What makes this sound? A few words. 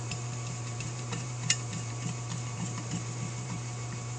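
carburetor parts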